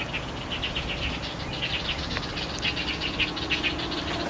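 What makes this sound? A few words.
chirping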